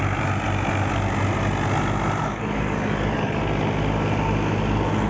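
Old Fiat 480 tractor's diesel engine running steadily under load, driving a wheat thresher through its PTO shaft. The thresher's drum adds a dense, rushing mechanical noise over the engine's low drone.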